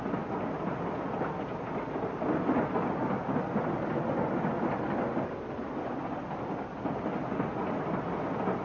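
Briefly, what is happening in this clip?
Steady rumble and rattle of a moving passenger train heard from inside the carriage, swelling and easing at times.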